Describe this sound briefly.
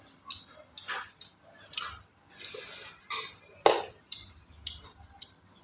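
A metal spoon scraping and clinking against a ceramic plate of rice in scattered short clicks.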